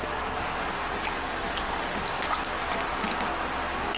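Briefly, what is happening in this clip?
Close-up chewing of a mouthful of food.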